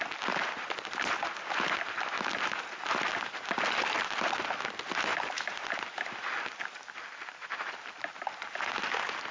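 Footsteps crunching along a tunnel floor at a steady walking pace, about three steps every two seconds. They grow fainter past the middle and come back louder near the end.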